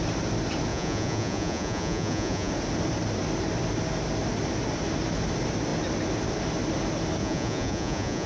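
Rubber profile extrusion and microwave vulcanization production line running: a steady machine noise with a constant low hum.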